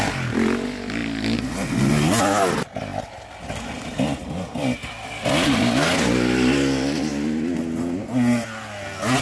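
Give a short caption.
Off-road dirt bikes revving as they pass one after another.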